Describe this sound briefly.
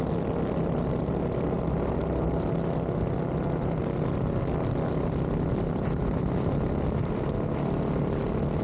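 Minibike engine running steadily at cruising speed, with wind rushing past.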